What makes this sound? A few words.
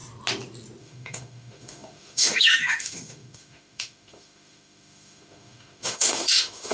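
parrot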